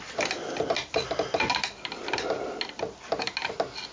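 Irregular light clicks and knocks of metal being handled: a stainless steel plate and a hand clamp being set against a milling machine vise.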